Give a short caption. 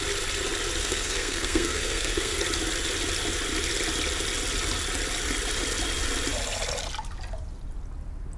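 Bathroom tap running into a washbasin, filling it with water.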